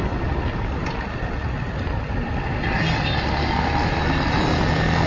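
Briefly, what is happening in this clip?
A 200cc motorcycle's engine running under way, with wind and road noise.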